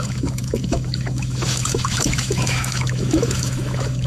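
Jet ski engine idling with a steady low hum, with scattered small clicks and knocks over it.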